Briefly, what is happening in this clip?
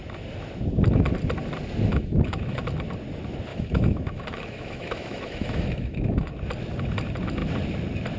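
Skis sliding and scraping over snow during a downhill run, mixed with wind buffeting the action camera's microphone.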